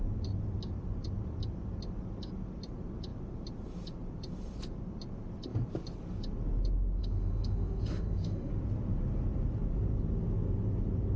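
Car driving, with a steady low rumble of road and engine noise. A regular ticking, two to three ticks a second, runs through the first half and stops about six and a half seconds in. After that the rumble grows louder.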